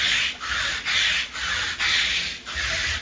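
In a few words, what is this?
lint roller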